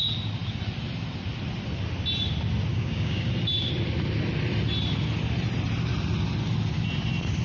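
A steady low engine rumble from somewhere off in the distance, with five short, high-pitched chirps spread across it.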